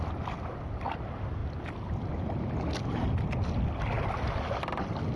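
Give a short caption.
Steady wind rushing over the microphone and sea water washing against a small outrigger boat, with scattered small knocks.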